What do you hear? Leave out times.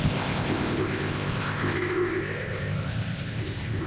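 Several motocross dirt bikes racing, their engines revving up and down and overlapping with one another as they come through the track.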